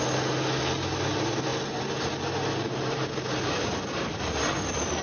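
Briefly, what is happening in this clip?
Tatra 815 6x6 trial truck's diesel engine running under load as it climbs a steep dirt bank.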